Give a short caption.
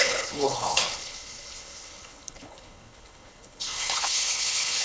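Crushed garlic sizzling in hot buffalo ghee in a pan, an even hiss.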